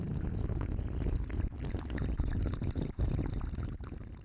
Sound effects > Human sounds and actions
Sipping from a Cup of Tea
Sipping from the morning cup of tea and making as much noise as possible
cup, drink, liquid, sip, sipping, tea